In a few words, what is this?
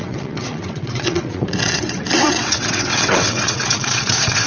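engine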